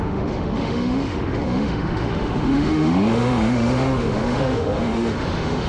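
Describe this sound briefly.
Motocross dirt bike engine ridden hard, heard from on the bike: the pitch climbs and drops over and over as the rider opens and closes the throttle and shifts, through corners and over jumps.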